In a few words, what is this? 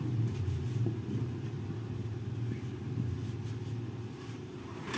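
rumble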